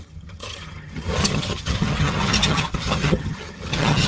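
A caver's oversuit and boots scraping and rustling against rock as he squeezes through a tight passage, with scattered scuffs and clicks, starting about one and a half seconds in.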